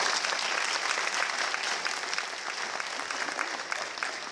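Audience applauding, breaking out all at once and thinning toward the end into more separate claps.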